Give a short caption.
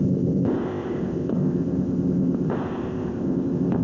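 Battle soundtrack of continuous rumbling gunfire and artillery.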